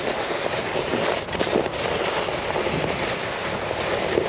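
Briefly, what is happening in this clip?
Steady rushing wind noise on the microphone, swelling and easing in irregular gusts.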